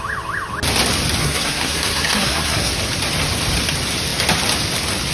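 A siren warbling quickly up and down cuts off less than a second in. Then heavy rain mixed with hail pelts down steadily, with a few sharper single hailstone hits.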